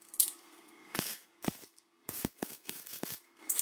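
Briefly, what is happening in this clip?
MIG welder arc crackling as steel square tubing is tack-welded onto a cargo box frame. It comes in loud bursts.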